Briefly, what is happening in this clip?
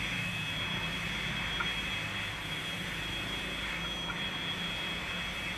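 A machine running steadily, a continuous drone with a constant high whine over a low rumble.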